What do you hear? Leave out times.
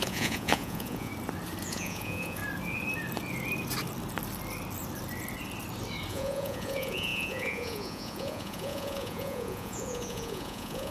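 Birds calling.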